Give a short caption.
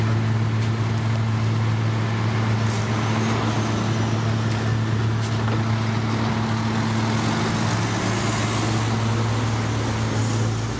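TSUN asphalt paver's diesel engine running steadily with a constant low hum.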